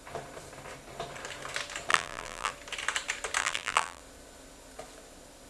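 Typing on a computer keyboard: a quick run of keystrokes lasting about three and a half seconds as a password is entered, followed by two single clicks a second apart.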